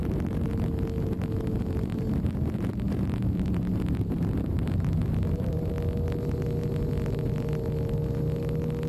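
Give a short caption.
A 2007 KTM 990 Super Duke's V-twin engine through an Akrapovič exhaust, pulling hard at track pace, its pitch climbing through long pulls and dropping at each gear change. Heavy wind rush on the microphone runs under it.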